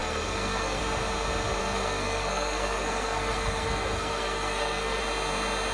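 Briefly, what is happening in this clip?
Steady hum and hiss of a running electric blower, with a constant mid-pitched tone held throughout.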